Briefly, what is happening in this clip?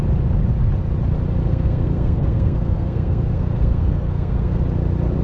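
Steady low rumble of wind buffeting the microphone and road noise from a vehicle riding along a rough concrete farm path.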